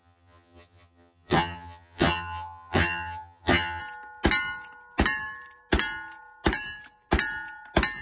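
Ten rapid rifle shots from a lever-action cowboy rifle, a little under a second apart, each followed by the ringing of a struck steel target.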